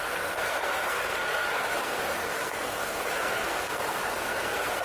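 Steady hiss of an open two-way radio channel with no voice on it, a thin steady whistle running through the hiss.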